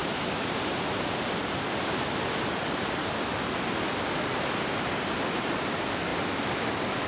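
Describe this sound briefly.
Large cascading waterfall: a steady, loud rush of falling and tumbling water, unchanging throughout.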